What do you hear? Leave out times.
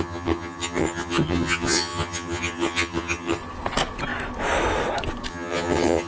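Close-miked eating sounds: wet chewing of kelp strands, with many quick mouth clicks.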